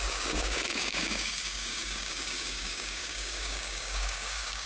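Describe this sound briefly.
Dark fizzy soda poured from a glass bottle over ice into a glass mug, hissing as it fills.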